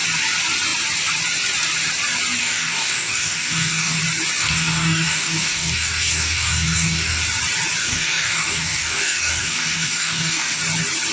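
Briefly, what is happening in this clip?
Steady hiss with a low hum that swells and fades several times.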